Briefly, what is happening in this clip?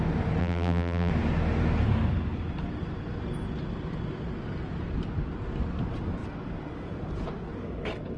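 2014 Bobcat S530 skid steer's diesel engine running steadily under way.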